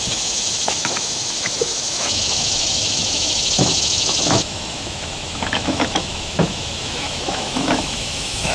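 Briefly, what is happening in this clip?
Scattered metallic clicks and knocks of a pipe wrench and brass gas fittings being worked onto a pipe riser.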